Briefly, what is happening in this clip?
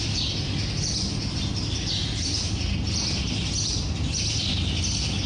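Many small birds chirping.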